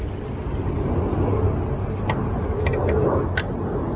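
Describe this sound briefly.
Metal locking pin clicking and scraping against the Thule Hullavator Pro's roof-rack mounting bracket as it is worked into line with the lock hole.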